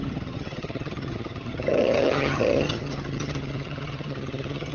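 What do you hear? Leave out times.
Four-stroke single-cylinder dirt bike engine ridden slowly along a rough trail, blipped up in short bursts of throttle about half a dozen times between stretches of steady low running.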